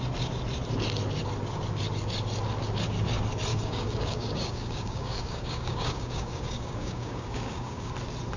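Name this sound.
knife slicing ham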